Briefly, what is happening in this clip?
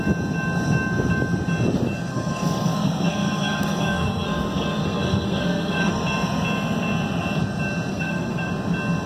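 Three diesel-electric locomotives moving slowly as a light-engine move.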